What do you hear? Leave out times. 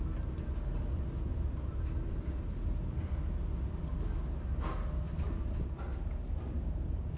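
Docked passenger ferry's engines running steadily: a low rumble with a constant hum, while faint voices come and go.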